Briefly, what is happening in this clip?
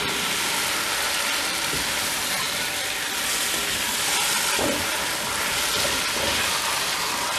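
Chicken pieces sizzling in hot oil and spice masala in a pot while a wooden spatula stirs and scrapes them through.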